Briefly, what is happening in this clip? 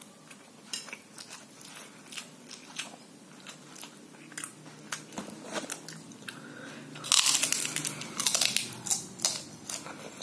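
Close-up eating noises over a plate of fried instant noodles.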